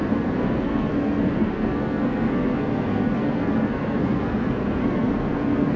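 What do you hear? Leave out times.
Inside a moving R160A subway car: the steady rumble of the train running on the rails, with a few sharp clicks along the way.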